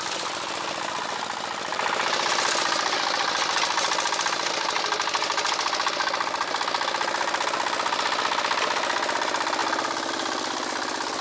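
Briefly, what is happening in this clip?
Single-cylinder diesel engine of a two-wheeled walking tractor running steadily under load as it drives a rotary tiller through wet soil.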